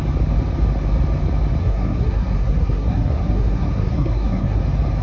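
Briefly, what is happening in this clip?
The Dodge Charger SRT Hellcat's supercharged 6.2-litre HEMI V8 idling steadily, heard as an even low rumble from inside the cabin.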